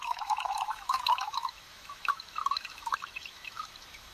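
The last of the rinse water draining and dripping off a tilted steel bowl of washed horse gram. A splashy trickle for the first second and a half, then scattered drips.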